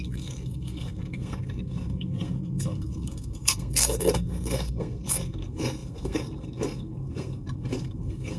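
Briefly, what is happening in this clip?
Chewing a mouthful of turkey sub with shredded lettuce.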